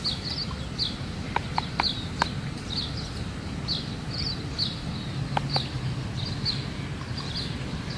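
A small bird chirping over and over: short, high, falling chirps about twice a second, with a few faint clicks and a steady low rumble from wind on the microphone.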